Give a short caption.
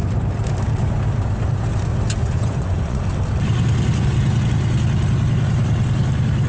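A 1952 Mercury's flathead V8 running as the car drives on a gravel road, heard from inside the cabin with tyre and gravel noise.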